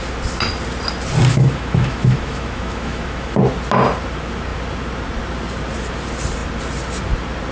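Metal parts of a hydraulic control valve knocking and clinking against each other and the workbench as they are handled. There are a few light clicks, a cluster of dull knocks about one and a half seconds in, and two sharp knocks about three and a half seconds in.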